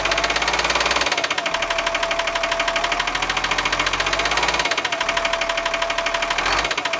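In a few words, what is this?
diesel engine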